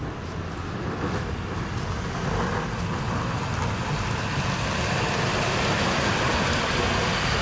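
Pickup plow trucks drive up and pass close on a slushy road, their engines and tyres making a steady noise that slowly grows louder. A sharp thump comes right at the start.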